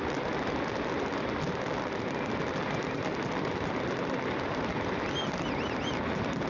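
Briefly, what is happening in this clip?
Aerial fireworks going off in a rapid, unbroken barrage of shell bursts and crackling.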